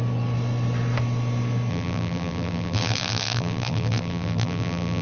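Upper Deck CHL hockey trading cards being handled: a short rustle of cards sliding against each other about three seconds in, with a few light clicks, over a steady low hum.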